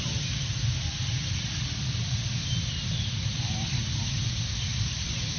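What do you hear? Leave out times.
Steady hiss of an open wood fire with bamboo tubes burning in it, over a constant low rumble.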